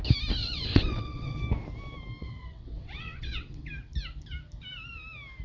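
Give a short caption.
Pet budgerigars chirping and warbling: a string of short chirps.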